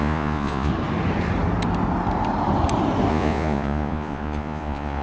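Road traffic: cars driving past close by, a steady rush of tyre and engine noise.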